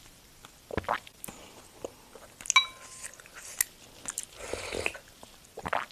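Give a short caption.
Close-miked eating sounds: wet chewing and smacking of sauced chicken momos, with sips of soup from a ceramic spoon. A few times the spoon clinks against the glass soup bowl with a short ring.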